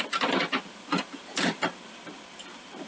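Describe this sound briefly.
A screwdriver and small metal parts clicking and scraping against the sheet-metal cassette basket and chassis of a Betamax video recorder, as parts of the front-loading mechanism are worked loose by hand.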